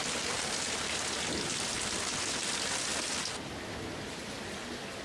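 Heavy rain pouring down in a steady hiss. About three seconds in, the sound abruptly turns to a duller, lower rush.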